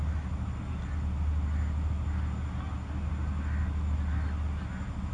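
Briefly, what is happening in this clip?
A steady low rumble under faint distant voices, with short high calls repeating in quick runs.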